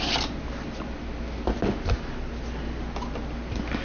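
Cardboard product packaging being handled and opened: a short sliding rustle at the start as the inner box slides out of its sleeve, then a sharp knock about halfway, the loudest sound, with a smaller knock just after.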